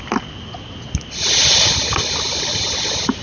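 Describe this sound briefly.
Computer mouse clicks.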